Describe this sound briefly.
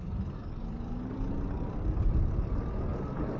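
Lyric Graffiti e-bike's electric motor whining while riding, its pitch rising in a couple of steps as the bike picks up speed, over a steady low rumble of wind and road noise.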